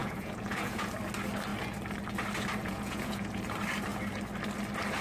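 Spoon stirring chicken stew in a stainless steel pan, with irregular scrapes and clicks against the pan over the bubbling of the simmering sauce. A steady low hum runs underneath.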